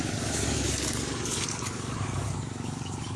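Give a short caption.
Steady low electrical buzz with a rich stack of overtones from a homemade fish shocker's inverter, running while the probe is in the water.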